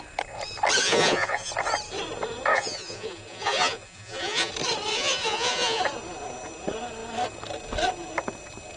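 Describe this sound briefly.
Axial AX10 radio-controlled rock crawler's tyres scraping and knocking on rock.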